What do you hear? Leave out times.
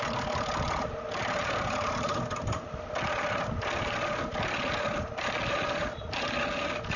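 Turning tool cutting into a wood blank spinning on an electric lathe.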